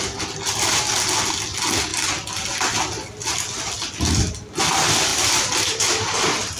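Clear plastic packaging bag crinkling and rustling in irregular bursts as it is torn open by hand and a fabric backpack is pulled out of it.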